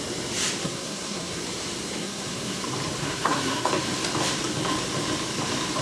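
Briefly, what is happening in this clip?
Hand-cranked pasta machine turning as a thin sheet of pasta dough is rolled through it.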